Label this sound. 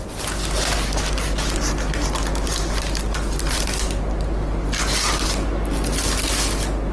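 knife cutting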